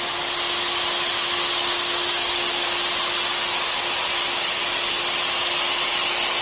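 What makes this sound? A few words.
CNC router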